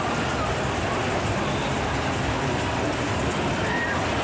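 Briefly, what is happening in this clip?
Spinning wild-mouse coaster cars rolling and rattling over a steel track, over a steady din of fairground crowd noise.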